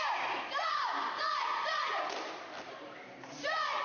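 A cheerleading squad shouting a cheer in unison, in short chanted phrases with thumps in the rhythm, echoing in a gymnasium. There is a brief lull a little before the end, then the chant starts again.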